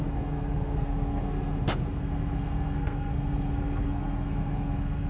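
Tow truck engine running steadily with a constant hum, and a single sharp click about two seconds in.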